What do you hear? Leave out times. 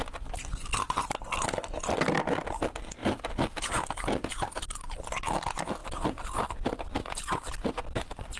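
Pink-tinted freezer frost and hard ice being bitten and chewed, a dense, continuous run of loud crunches and crackles.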